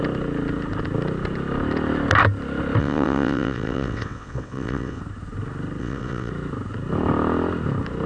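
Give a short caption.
KTM 450 EXC's single-cylinder four-stroke enduro engine being ridden hard off-road, its revs rising and falling continually.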